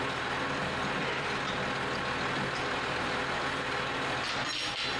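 Delivery truck's engine idling steadily, with a brief clatter near the end.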